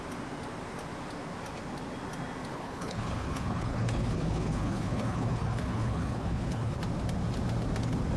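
Road traffic noise: a low vehicle rumble that swells about three seconds in and carries on, with faint scattered clicks over it.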